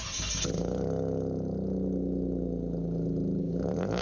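Toyota Wigo engine running steadily through an aftermarket full exhaust system, then a quick blip of the throttle near the end, its pitch rising and falling back. A short whoosh sounds at the very start.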